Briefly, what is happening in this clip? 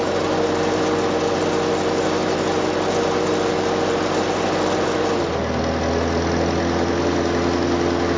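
Lincoln SA-200 engine-driven welder running steadily.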